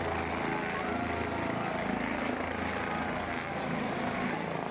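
Helicopter's rotors and engine running loudly and steadily as it lifts off low over a crowd and climbs away, with crowd noise mixed in.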